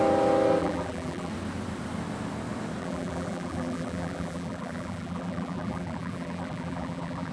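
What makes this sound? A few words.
train horn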